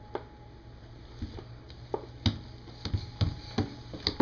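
Scattered light taps, a few at first and then coming quicker in the last couple of seconds: hands slapping a hardwood floor, over faint room noise.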